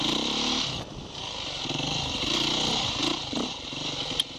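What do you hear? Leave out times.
Off-road motorcycle engine running under the rider, its pitch rising and falling as the throttle opens and closes, over steady wind and engine hiss.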